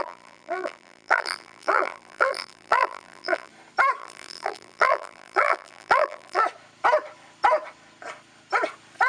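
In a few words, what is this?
dog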